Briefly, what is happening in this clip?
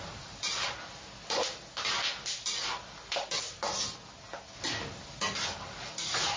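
Metal spatula scraping and stirring peanuts around a large aluminium wok in quick, irregular strokes, over the sizzle of peanuts frying in oil.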